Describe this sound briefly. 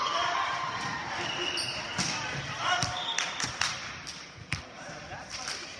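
Indoor volleyball play on a wooden gym floor: repeated sharp slaps of the ball being hit and striking the floor, mixed with players' shouted calls and chatter.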